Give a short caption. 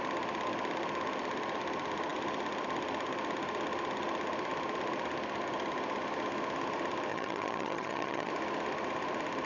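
Film projector running with a steady mechanical clatter and hum, its motor and film transport going continuously while the silent home movie plays.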